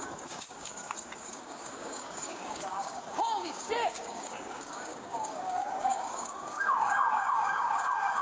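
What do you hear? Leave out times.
Police car siren on yelp.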